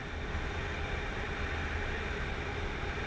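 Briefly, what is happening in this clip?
Steady wind rush and low rumble on the camera microphone from airflow during paraglider flight.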